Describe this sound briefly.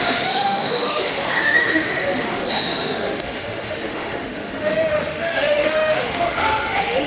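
Busy gym din: several players' voices calling and shouting over one another, with balls thudding on the hardwood floor, all echoing in a large hall.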